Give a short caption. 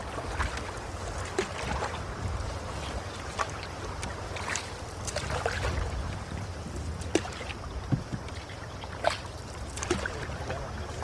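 Canoe paddling through choppy river water.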